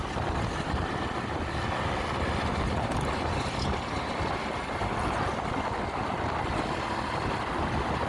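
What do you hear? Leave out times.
Motorcycle engine heard from the rider's seat, with wind and road noise.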